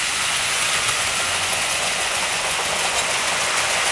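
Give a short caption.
Two 00 gauge model steam locomotives, rebuilt West Country class Pacifics, running round a layout with freight wagons: a steady whirring rush of small electric motors and metal wheels on the rails. Both are running fast with light loads.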